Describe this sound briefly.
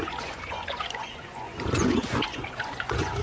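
Lioness snarling and growling in three loud, rough bursts.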